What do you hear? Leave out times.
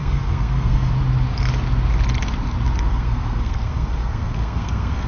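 Cats eating dry food, with scattered small crunches and clicks over a steady low rumble.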